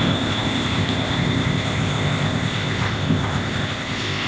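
A metal supermarket shopping cart rolling over a tile floor, giving a steady rumble and rattle, over a constant low hum.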